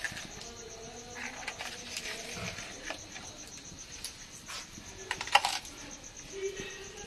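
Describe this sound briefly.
Crickets chirring steadily, with several sharp clinks scattered through and faint voices in the background.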